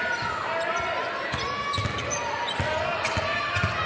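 A basketball dribbled on a hardwood arena court: a series of short thumps at an irregular pace, over the murmur of the arena.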